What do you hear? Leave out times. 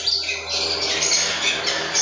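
Many caged lovebirds calling at once: dense, overlapping high-pitched squawks and chirps, with a steady low hum underneath.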